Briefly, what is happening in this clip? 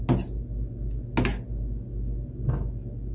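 Metal spoon clinking against the side of a stainless-steel saucepan while soup is stirred.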